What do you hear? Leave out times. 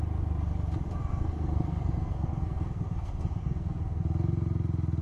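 A vehicle's engine running steadily with a low drone, heard from on board.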